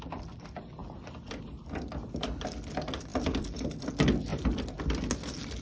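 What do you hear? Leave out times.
A bunch of keys jangling and clicking as a key is fitted and turned in a vending machine's door lock.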